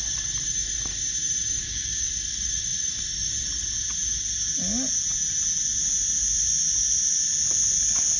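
A steady, high-pitched insect chorus drones over a low rumble, with a few faint clicks and one short exclamation about four and a half seconds in.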